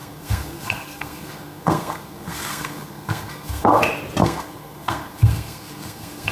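Wooden rolling pin rolling out dough on a floured countertop: soft rubbing with a scattering of light knocks, the loudest about three and a half seconds in.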